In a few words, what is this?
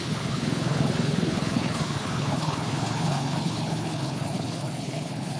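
motor vehicle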